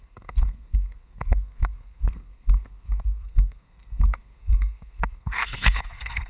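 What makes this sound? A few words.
footsteps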